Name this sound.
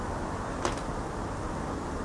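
clicks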